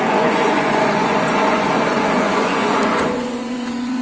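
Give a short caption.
Plastic injection moulding machine's pump motor humming steadily.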